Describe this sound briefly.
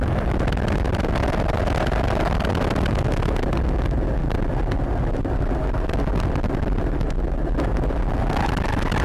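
Nissan 240SX's KA24DE 2.4-litre four-cylinder engine running hard on track, heard from inside the cabin. It is very loud throughout, its pitch rising and falling with the revs several times.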